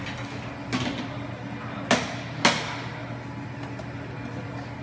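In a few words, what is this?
kitchen utensils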